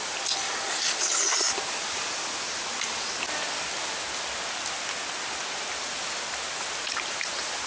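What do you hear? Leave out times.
Noodles being slurped in short noisy bursts.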